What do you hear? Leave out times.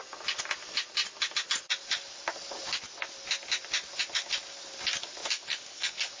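Chef's knife dicing carrot on a cutting board.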